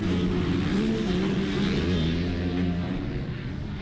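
Motocross bike engines running hard on the track. The pitch rises and falls with throttle and gear changes, with a drop about two seconds in.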